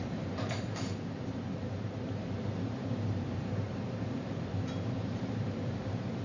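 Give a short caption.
Metal spatula clinking against a steel bowl and pan as fried fish pieces are scraped into curry gravy.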